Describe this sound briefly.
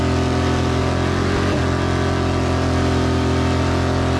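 Vehicle engine held at a steady speed during a burnout, its note unchanging, with a steady hiss over it.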